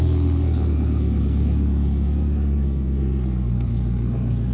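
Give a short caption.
Koenigsegg Gemera's V8 running at low speed as the car creeps along.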